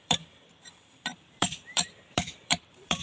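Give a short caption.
Hand hammer striking a steel chisel held against a large stone slab.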